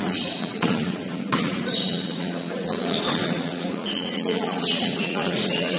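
Basketball court sounds: short, high sneaker squeaks on the gym floor at scattered moments, with a few knocks and one sharp thud about two and a half seconds in, over a faint murmur of players.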